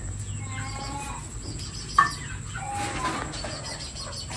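Small puppies whimpering and squeaking in short, high calls, with one sharper, louder yelp about two seconds in.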